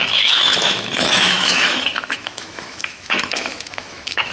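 Hiss with many scattered clicks and crackles, swelling twice in the first two seconds.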